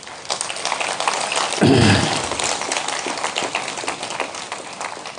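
Audience applauding: a dense patter of clapping that swells to a peak about one and a half seconds in, then thins out and dies away.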